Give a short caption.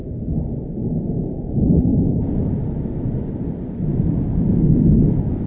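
Rolling thunder.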